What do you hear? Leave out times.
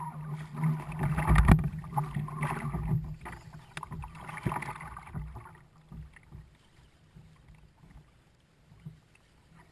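Water splashing and sloshing around a kayak, coming in uneven swells.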